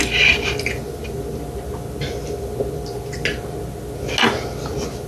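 A mouthful of baked cornstarch being chewed: faint, scattered crunching clicks, with two sharper clicks near the end.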